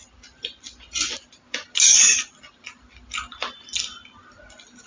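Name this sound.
cutlery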